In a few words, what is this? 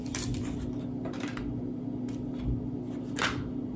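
flashcards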